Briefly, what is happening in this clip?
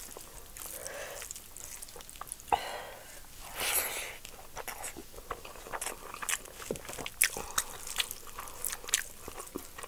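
A person chewing and biting mouthfuls of meat curry and rice eaten by hand, with many irregular sharp mouth clicks and short bursts of eating noise.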